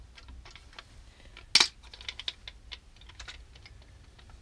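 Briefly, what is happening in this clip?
Plastic paint edger being handled and turned over: scattered light clicks and taps of its plastic parts.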